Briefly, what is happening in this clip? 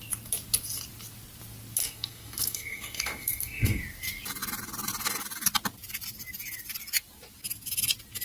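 Hobby nippers snipping moulded detail off a plastic model cockpit part, a series of faint sharp clicks.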